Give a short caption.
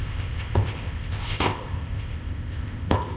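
Tennis ball being hit back and forth in a rally.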